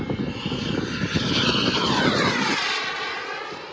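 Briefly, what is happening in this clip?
Radio-controlled model airplane flying past overhead.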